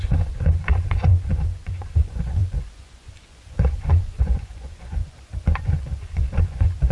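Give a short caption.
Rumble and knocks aboard a small fishing boat.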